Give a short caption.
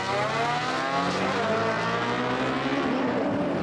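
Two drag cars, one a Honda Civic hatchback, accelerating hard off the line and down the strip, engine pitch rising and dipping repeatedly as they shift gears.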